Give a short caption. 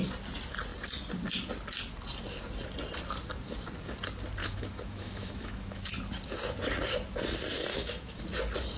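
Close-miked biting and chewing of sauced grilled baby chicks, with many irregular sharp crunches as the small bones break between the teeth.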